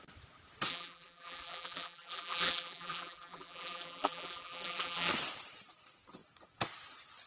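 Dry oil palm fronds rustling and scraping as they are dragged and stacked through leaf litter, with several loud swishes and a sharp crack near the end. A steady high insect drone runs underneath.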